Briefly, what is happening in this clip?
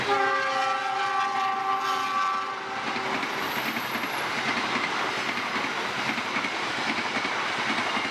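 CC 206 diesel-electric locomotive hauling a passenger train, approaching and passing at speed.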